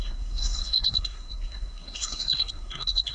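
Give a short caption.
Bald eagles calling: repeated runs of high, staccato chittering and piping notes through the stretch.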